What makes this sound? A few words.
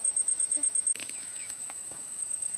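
insect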